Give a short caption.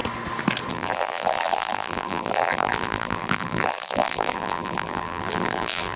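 Eating sounds from spicy marinated crab: about four loud wet slurps as the meat is sucked from pieces of shell, with small crackles and clicks of shell and chewing in between.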